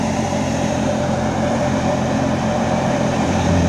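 Tractor-driven wheat thresher running steadily under load as sheaves are fed into its drum, its blower and engine making a continuous mechanical drone. The engine note shifts slightly and grows a little stronger about three and a half seconds in.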